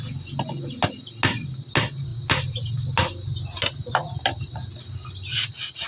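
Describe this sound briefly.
A long knife cutting and notching a bamboo stick against a wooden chopping block.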